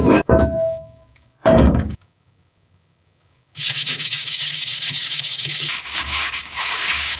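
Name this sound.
paper towel rubbing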